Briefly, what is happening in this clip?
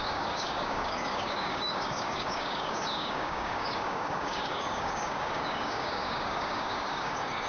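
Garden birds chirping and singing in short calls and trills over a loud, steady background hiss.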